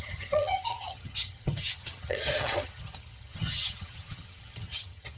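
A corgi in a knitted sweater being dragged across a hardwood floor by a rope tug toy: dull thumps on the floor and a short sliding swish about two seconds in.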